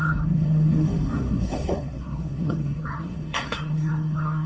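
Dishes and cutlery clinking a few times as tableware is handled, over a steady low hum.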